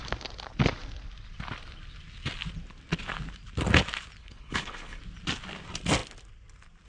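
Footsteps through dry grass down a riverbank, irregular steps with a few louder ones about four and a half and nearly six and a half seconds in.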